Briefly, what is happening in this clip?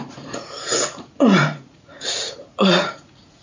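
A man coughing and clearing his throat repeatedly, about five short, sharp bursts, the loudest ending in a falling voiced grunt. It is a reaction to the burn of extremely spicy noodles.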